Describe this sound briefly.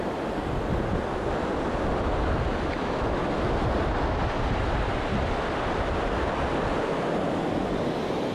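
Outdoor wind buffeting the microphone in irregular deep gusts over a steady rushing hiss.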